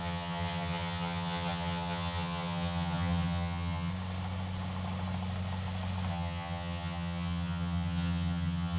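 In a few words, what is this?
engine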